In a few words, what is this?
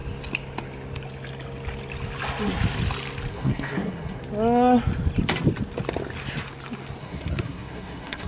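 crab pot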